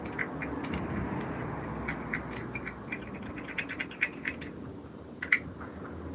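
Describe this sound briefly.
Wooden toothpick stirring thinned paint in a small plastic cup, faint scraping with light ticks against the cup.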